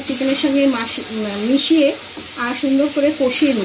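Chicken in poppy-seed and green-chilli paste frying in a kadai as it is stirred, with a steady sizzle while the masala is sautéed down. A voice talks over it and is the loudest sound.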